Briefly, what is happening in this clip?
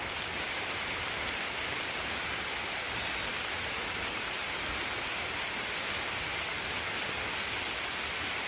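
Steady, even hiss of light rain falling.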